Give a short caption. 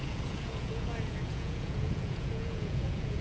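Wind buffeting the phone's microphone, a steady low rumble that starts abruptly a moment in, with faint voices in the background.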